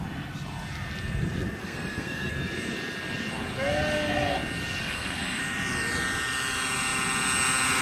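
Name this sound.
model airplane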